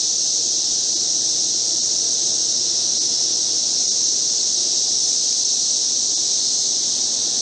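Chorus of Brood X periodical cicadas: a loud, steady, high-pitched drone of many insects singing at once, made by their vibrating timbals.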